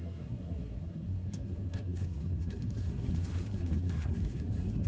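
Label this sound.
car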